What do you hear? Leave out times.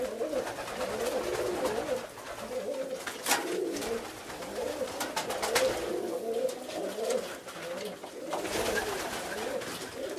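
A flock of domestic roller pigeons (Bijeljina/Janja rollers) cooing continuously, many birds overlapping.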